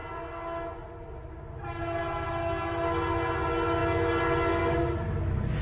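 Train horn sounding two long, steady blasts: a short one ending about a second in, then a longer one of about three seconds. A louder low rumble builds near the end.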